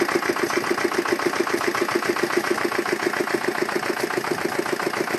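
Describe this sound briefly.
Lister single-cylinder stationary engines running steadily.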